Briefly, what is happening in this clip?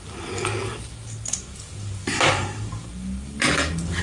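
Small hard makeup containers clicking and tapping as they are handled and set down on a table.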